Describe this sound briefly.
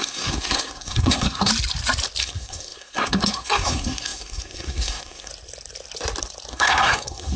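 Dishes being washed by hand: water splashing and dripping, with uneven knocks and clinks of stainless-steel plates and cups on a metal tray.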